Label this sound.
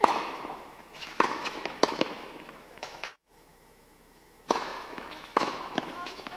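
tennis ball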